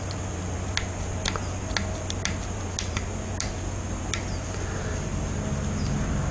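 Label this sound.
scalpel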